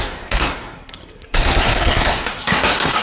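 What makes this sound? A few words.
gunfire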